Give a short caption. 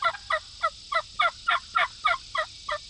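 Wild turkey hens yelping: a few single notes.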